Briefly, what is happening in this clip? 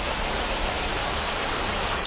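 Steady rush of water from a rocky forest stream.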